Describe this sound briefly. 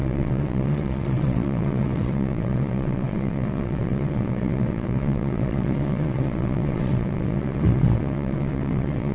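Steady low road and engine rumble heard inside the cabin of a moving car.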